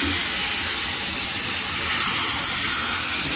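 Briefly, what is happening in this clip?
Water hissing steadily from a handheld hose spray nozzle as it rinses a golden retriever's wet coat.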